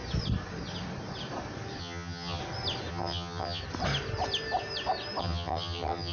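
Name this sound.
chick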